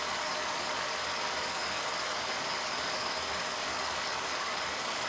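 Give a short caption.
Film projector running: a steady mechanical whir with hiss and a few constant tones, unchanging throughout.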